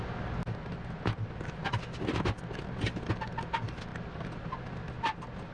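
Irregular metallic clicks and taps of pliers working on the housing and bracket of a window air conditioner's fan motor, over a steady low hum.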